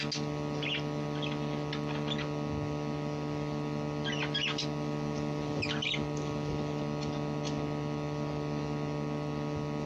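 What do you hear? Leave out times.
Pet budgerigars chirping in short, scattered calls.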